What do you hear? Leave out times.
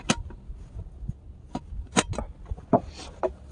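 Scattered light clicks and knocks from small objects being handled.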